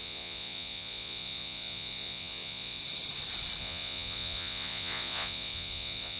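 Dense chorus of night insects trilling steadily and high-pitched, with a regular pulsing beat on top. A few faint rustles come near the end.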